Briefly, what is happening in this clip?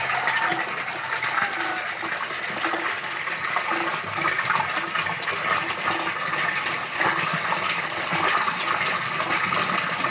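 Water gushing from a hand-operated pitcher pump's spout into a full plastic basin, splashing steadily with a faint regular beat.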